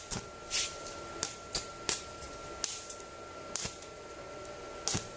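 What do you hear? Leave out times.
Stick (MMA) welding arc burning on a joint in thin square steel tube.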